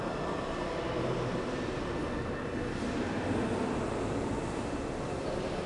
sonic survey of 18 spaces in the Istanbul Technical University Architecture Faculty
March 2010